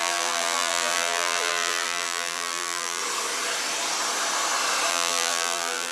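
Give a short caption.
Hair dryer blowing acrylic paint across a canvas, started on its low setting and running steadily.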